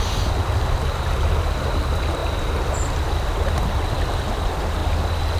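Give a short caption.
Creek water flowing and rippling, a steady rush of moving water.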